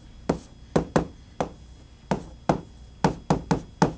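Chalk striking and tapping on a chalkboard while writing: a quick, irregular series of about a dozen sharp taps that come closer together in the second half.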